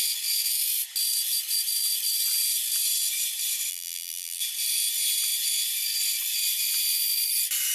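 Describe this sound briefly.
A woodworking tool working wood.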